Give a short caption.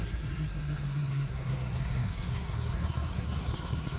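Air-cooled VW flat-four engine of a 1965 Meyers Manx dune buggy, just started, idling steadily through a Suzuki GSX-R titanium motorcycle silencer.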